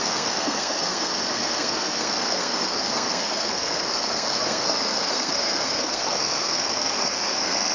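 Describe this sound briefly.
Shallow river rushing steadily over a rocky, stony bed, with a steady high-pitched hiss on top.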